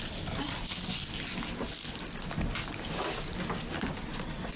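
Scattered light clicks and taps from handling disposable chopsticks and a plastic bento tray.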